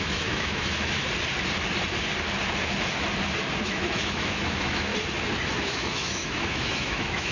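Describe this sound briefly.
Covered grain hopper cars of a freight train rolling past: a steady, continuous noise of steel wheels on rail.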